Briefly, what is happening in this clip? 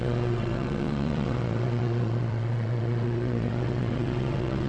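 Scag V-Ride II stand-on mower running at a constant engine speed with its deck engaged while cutting grass, a steady engine drone that holds one pitch.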